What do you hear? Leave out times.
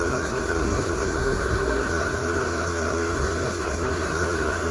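Air compressor running steadily, a constant machine hum that feeds the paint spray gun.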